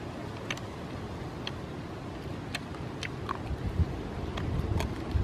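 Sharp ticks repeating about once a second, from an unseen source. From about three and a half seconds in, close dull thumps and smacks come in as a man bites and chews grilled squirrel meat off the bone.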